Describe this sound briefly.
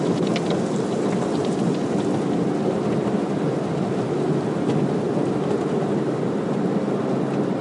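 Automatic car wash heard from inside the car: a steady rush of water spray and soapy foam washing over the windshield.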